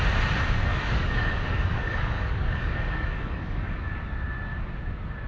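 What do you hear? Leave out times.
Helicopter in flight, heard from inside the cockpit: a steady drone of engine and rotor with a faint steady high whine, slowly fading down.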